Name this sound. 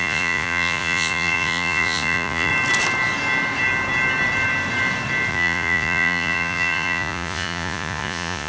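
train horn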